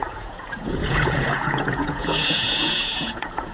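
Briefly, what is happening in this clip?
Scuba diver breathing through a regulator underwater: a short hissing inhale.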